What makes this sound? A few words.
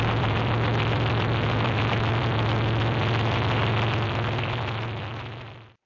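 engine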